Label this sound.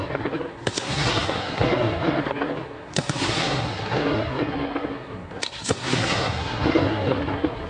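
fireworks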